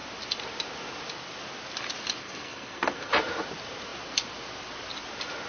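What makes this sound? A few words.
plastic toy bricks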